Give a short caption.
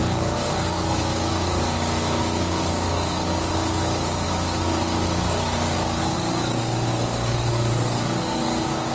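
Supermarket refrigeration rack's bank of semi-hermetic compressors running: a loud, steady mechanical hum with an even hiss over it.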